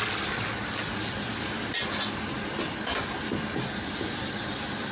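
Hot oil sizzling and bubbling in a wok after deep-frying eggplant, settling into a steady hiss. Sharp metallic clanks of the wok and ladle being handled, the loudest about one and a half seconds in and a few smaller ones after.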